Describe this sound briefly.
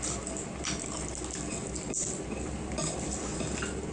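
Rice and curry being mixed by hand on a plate: soft, wet squishing with a few short, sticky clicks spread through.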